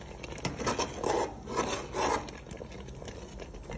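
Metal spoon scraping against a cooking pot as thick soup is stirred: several rasping strokes in the first half, quieter near the end.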